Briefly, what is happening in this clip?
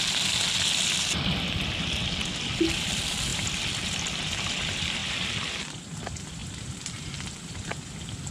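Pieces of raw meat sizzling in hot oil on a cast-iron grill pan set on a wood stove.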